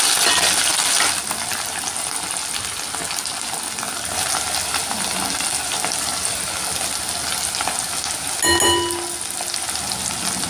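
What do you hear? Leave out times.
Onion, tomato and green chillies frying in oil in a stainless steel wok, sizzling loudly.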